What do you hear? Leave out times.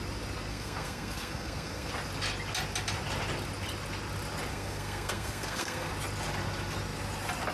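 JCB 3DX backhoe loader's diesel engine running steadily under load while the backhoe digs and loads soil. A few sharp knocks break through.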